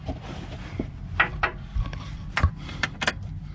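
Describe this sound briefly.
Wrench clicks and metal taps as the drain plug is worked loose from an Allison 1000 transmission's steel oil pan.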